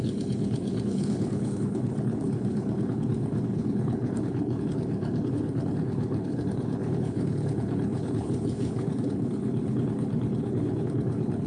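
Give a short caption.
Small boat's outboard motor running steadily at low speed, a constant low drone that does not change.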